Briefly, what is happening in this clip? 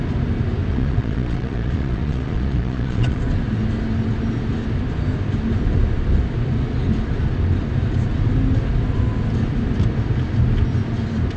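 Car driving, heard from inside the cabin: a steady low rumble of engine and tyres on the road, with a faint engine hum rising and falling a little.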